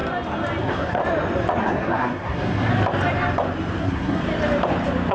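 Sharp chopping knocks as bhetki (barramundi) is cut on a large fish-cutting blade over a wooden block: six strokes, in three pairs about half a second apart.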